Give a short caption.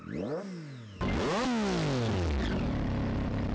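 Triumph Daytona 675R's inline-three engine through an Austin Racing GP3 pipe and carbon GP2R end can, a race-loud slip-on, revved in two quick throttle blips, each rising and falling sharply.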